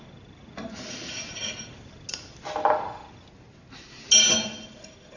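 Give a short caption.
Tape being pulled off the roll and wound around the handle of a leaf-spring body slapper: several short crackling rasps of peeling tape.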